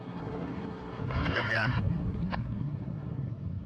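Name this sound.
helicopter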